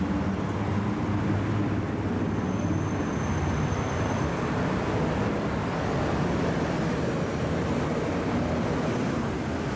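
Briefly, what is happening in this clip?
Steady, loud road traffic: a continuous wash of cars and buses, with engine hum rising and falling as vehicles pass.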